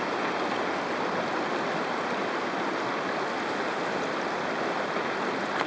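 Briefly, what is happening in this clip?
Shallow river rushing steadily over cobbles close by.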